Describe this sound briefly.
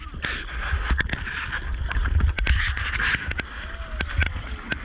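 Choppy backwash rushing and splashing around a whitewater kayak, with paddle strokes slapping the water and sharp crackles of spray hitting the camera.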